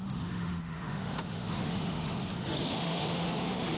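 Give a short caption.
Wood-Mizer LT15 Go portable band sawmill with its engine running and the band blade sawing lengthwise through a pine cant.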